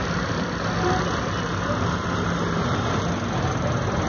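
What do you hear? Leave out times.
Escorts backhoe loader's diesel engine running steadily at work clearing brick rubble, mixed with passing road traffic.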